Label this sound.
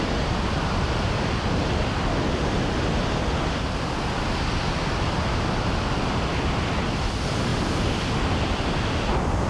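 wind noise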